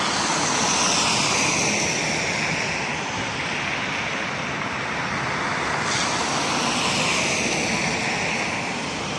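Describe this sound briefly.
KTM tram car running along street tracks toward the listener.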